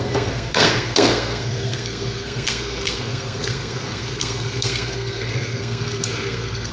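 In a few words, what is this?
frying food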